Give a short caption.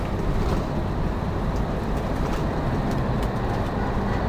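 Road and engine noise inside a motorhome's cabin at freeway speed: a steady rush and rumble with a low engine hum.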